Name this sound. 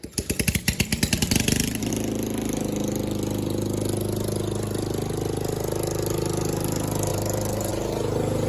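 lawn mower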